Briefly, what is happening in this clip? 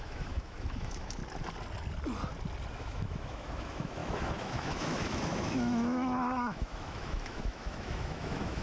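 Wind buffeting the microphone over the wash of surf against jetty rocks.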